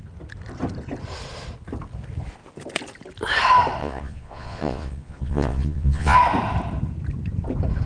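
Choppy lake water slapping and sloshing against the side of a small metal boat in short splashes about every couple of seconds, over a steady low wind rumble on the microphone.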